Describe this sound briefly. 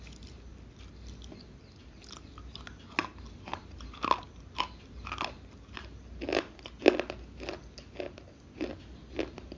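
Slate pencil being bitten and chewed right at a microphone.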